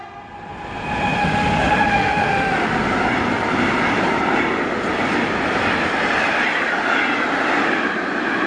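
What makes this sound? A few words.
freight train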